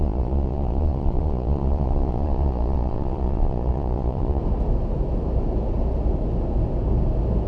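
Steady tyre and engine noise inside a Toyota Auris cruising at motorway speed, a low, even drone that does not change.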